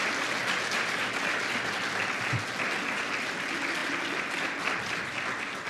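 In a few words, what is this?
audience applause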